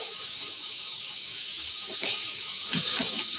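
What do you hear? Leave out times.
Steel gear and lathe chuck knocking together.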